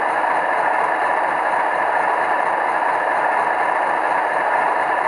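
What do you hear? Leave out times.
Diesel locomotive sound, a steady, unbroken engine drone with train running noise.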